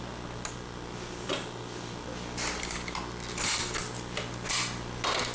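Scattered clicks and taps of small plastic parts being handled and set down on a wooden table, with two louder knocks about three and a half and four and a half seconds in.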